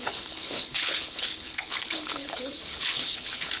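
Sheets of paper rustling and being shuffled as handouts are passed out and pulled from a pile, with a series of short sharp crinkles and taps. Indistinct voices murmur underneath.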